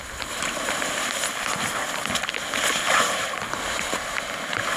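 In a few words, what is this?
brush rustling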